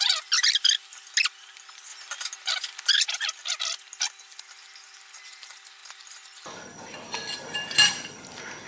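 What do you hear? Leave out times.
Spoon and fork clinking and scraping against ceramic bowls while noodles are eaten, in many short, sharp, irregular strokes.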